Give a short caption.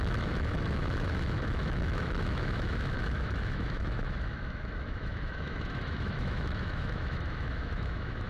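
A KTM 790 Adventure's parallel-twin engine running at road speed under heavy wind rumble on the camera microphone.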